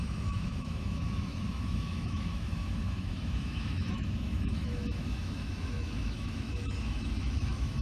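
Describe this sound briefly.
A steady low rumble of background noise, even in level throughout.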